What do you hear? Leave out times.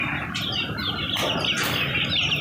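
Desi chickens clucking faintly as they forage, with many quick, high chirps throughout and a few sharp clicks.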